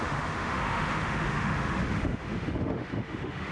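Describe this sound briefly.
Strong gusty wind buffeting the microphone, over the distant steady roar of an airliner's jet engines on its takeoff roll.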